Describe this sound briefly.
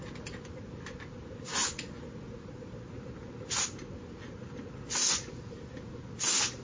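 Four short hisses of an electrical contact cleaner aerosol sprayed through its extension straw onto the contacts of a rusty switch assembly, to clean them.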